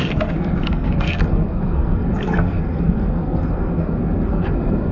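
Water lapping and gurgling against a plastic fishing kayak's hull, with a steady low rush of wind and sea, and a few short light ticks and splashes in the first half.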